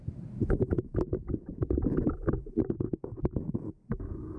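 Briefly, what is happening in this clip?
Muffled underwater sound picked up through a GoPro's waterproof housing: a dense low rumble of moving water broken by many irregular clicks and knocks.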